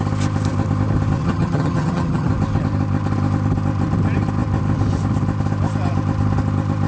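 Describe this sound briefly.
Ski-Doo snowmobile's two-stroke engine held at high revs.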